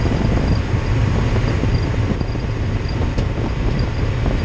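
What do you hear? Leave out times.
Race car engine heard from inside the stripped, roll-caged cabin at racing speed, its pitch climbing repeatedly as it accelerates through the revs, over loud road and drivetrain noise.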